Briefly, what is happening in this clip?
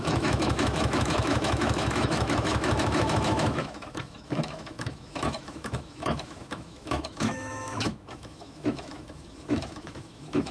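Home embroidery machine stitching out a design.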